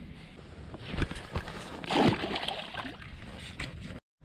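A chain pickerel dropped back into the lake with a splash, a little past one and a half seconds in. Before it come a few small knocks of the fish and long-nose pliers being handled over the water.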